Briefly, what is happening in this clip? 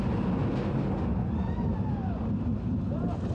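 Arrow steel looping roller coaster train in motion, heard from a rider's seat: a steady, loud rush of wheel rumble and wind, with riders' screams and whoops rising and falling at several points.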